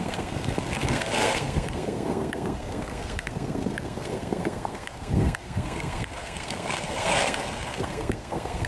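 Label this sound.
wind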